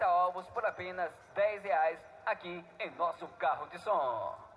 R. Anastácio, Cachoeira - BA, 44300-000, Brasil - Carro do ovo - egg car
Sábado de feira, carro do ovo parado no Beco da Morte.
Market place at Saturday, egg cart stopped at the Beco da Morte.